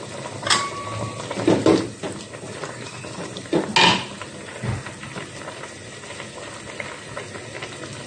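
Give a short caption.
Metal spatula knocking and scraping against an aluminium wok while stirring a coconut-milk vegetable soup: scattered clinks and knocks.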